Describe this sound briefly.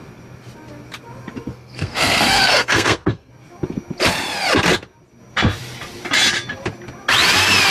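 Hand-held power drill drilling into a plywood board in repeated short bursts.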